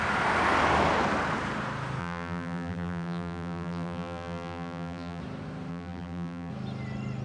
Morasko - lawn-mowing
a man mowing a lawn on a tractor. engine roar, clatter of stick and rocks hitting the blade. birds take over as soon as he leaves.
województwo wielkopolskie, Polska, European Union, 25 April 2013